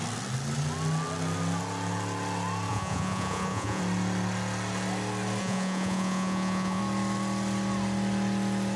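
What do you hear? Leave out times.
Hot rod's engine held at high, steady revs through a long burnout.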